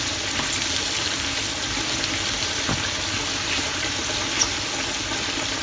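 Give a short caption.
Steady frying sizzle of sliced onion rings sautéing in oil in a stainless steel frying pan, stirred with tongs, with a few light clicks as the tongs touch the pan.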